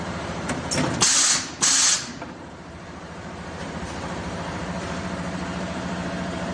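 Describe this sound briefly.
Semi-automatic PET bottle blowing machine running its pneumatic cycle.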